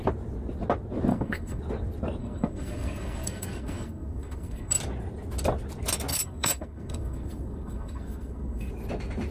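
Metal parts of a forklift hydraulic control valve clinking and knocking as the valve sections are handled, set down and fitted together on a workbench: a series of sharp, separate knocks over a steady low hum.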